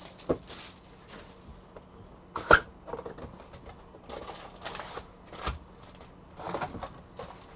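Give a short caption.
Plastic shrink wrap and foil trading-card pack wrappers crinkling and tearing under the hands, in many short crackling bursts.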